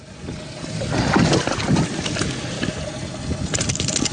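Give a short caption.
Water splashing and gurgling with irregular knocks and rustles from handling.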